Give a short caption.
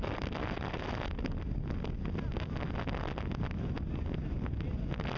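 Wind buffeting the microphone on an open ferry deck, loud and steady with gusty flutters, over the low running noise of the ferry.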